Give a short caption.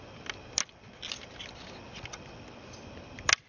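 Scattered sharp clicks and light rattles of a plastic push-in trim fastener and the plastic spoiler and brake-light housing being handled, over a steady outdoor background.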